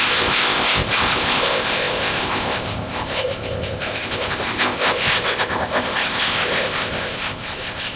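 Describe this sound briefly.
3M abrasive stripping pads rubbed back and forth by hand over the primed aluminum hull of a jon boat, scuffing the coating so the top coat will stick.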